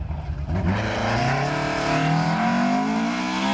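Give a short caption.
Rally car engine accelerating hard past.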